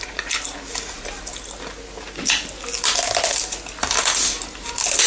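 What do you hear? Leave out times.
Close-up eating sounds: chewing, biting and small crunches from someone eating a rice-and-curry meal with their fingers, in scattered short bursts.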